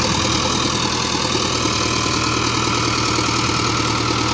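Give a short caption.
Diesel engine of a JCB 3DX backhoe loader running while it loads soil into a tractor trolley, with a Mahindra tractor's diesel engine idling alongside.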